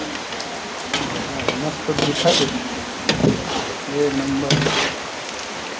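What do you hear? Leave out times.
Goat meat frying in oil in a large metal kadhai, sizzling steadily, while a perforated metal ladle stirs it, scraping and knocking against the pan with irregular sharp clacks.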